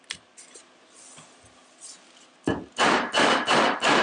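Mallet striking a metal rivet setter held on a leather-covered rivet over a metal anvil, partially setting the rivet: a few faint clicks, then a bit over halfway in a run of about five even strikes, roughly three a second, each with a short ring.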